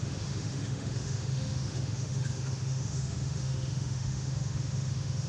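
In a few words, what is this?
motor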